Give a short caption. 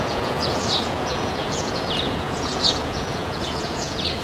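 Small birds chirping, many short high calls that slide downward, over a steady outdoor rush of noise.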